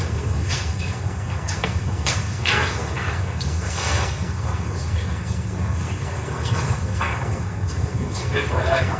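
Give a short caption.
Indoor bowls hall ambience.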